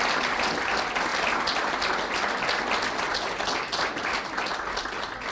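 Audience applauding, a dense wash of many hands clapping that begins to die down near the end.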